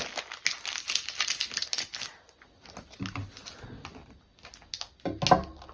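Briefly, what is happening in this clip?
Rubbish crinkling and crumpling as it is gathered up by hand.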